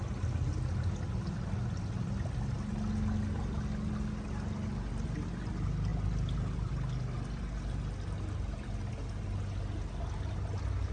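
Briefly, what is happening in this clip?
Small pond waterfall, water spilling over a stone ledge and splashing and trickling steadily into a koi pond, with a faint low hum underneath.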